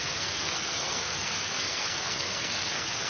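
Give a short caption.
Heavy rain falling on forest trees and leaves: a steady, even hiss.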